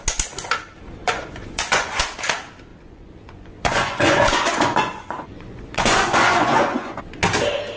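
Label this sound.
toy gun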